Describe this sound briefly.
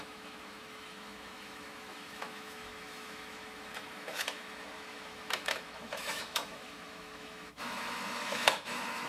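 HP OfficeJet Pro 8139e's automatic document feeder pulling pages through for a scan: a steady hum broken by clicks.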